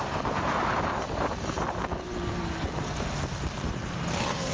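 Small motorcycles running along a street in a group, heard from one of the bikes: a steady engine sound mixed with wind rushing over the microphone, with a few revs rising and falling near the end.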